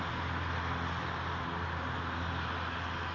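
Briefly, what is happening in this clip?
Airbus A321 airliner's jet engines on final approach, a steady drone with a low hum and several held tones.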